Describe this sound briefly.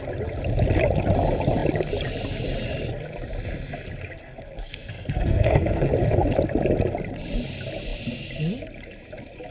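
Scuba divers breathing through their regulators, heard underwater.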